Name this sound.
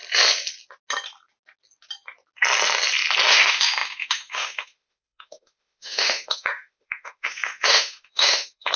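sizzling food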